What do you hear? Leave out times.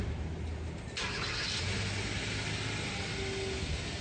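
Road traffic on a town street.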